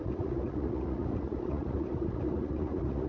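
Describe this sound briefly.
Car driving at highway speed, heard from inside the cabin: steady road and engine noise with a constant drone.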